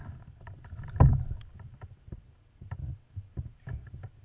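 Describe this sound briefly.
Water sloshing and splashing around a fishing kayak, with irregular loud thumps and knocks on and near the hull.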